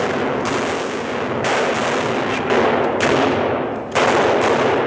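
Staged blank gunfire: several sharp bangs about a second apart, each trailing off, over a steady rush of noise.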